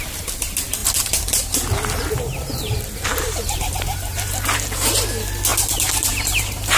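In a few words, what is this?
horse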